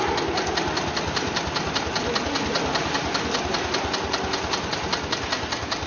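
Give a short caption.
Sailmaster 366-76-12 heavy-duty industrial zigzag sewing machine stitching sailcloth with a rapid, even knocking rhythm.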